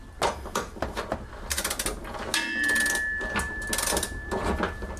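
A click-type torque wrench's ratchet is worked back and forth in short runs of clicks as it tightens a large trailer hitch mounting nut toward its 70 ft-lb setting. A steady high tone comes in about halfway through and holds until near the end.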